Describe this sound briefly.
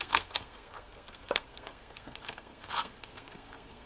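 Irregular light clicks and clacks, some in quick little clusters, with quieter stretches between.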